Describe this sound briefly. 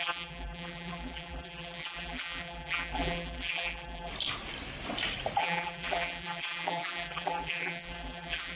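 Hand-pump pressure sprayer squeezed in short, irregular squirts, spraying water onto the fins of an air-conditioner's outdoor condenser coil, with scattered light clicks and taps over a faint steady hiss.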